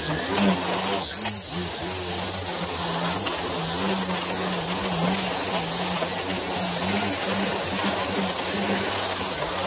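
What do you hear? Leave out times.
Small gas engine of handheld lawn equipment running near full throttle, its pitch wavering slightly.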